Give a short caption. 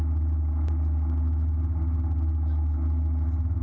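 Fishing boat's engine running steadily at idle: a constant deep hum with a steady stack of tones above it.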